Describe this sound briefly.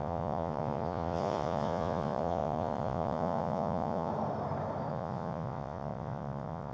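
Road traffic noise.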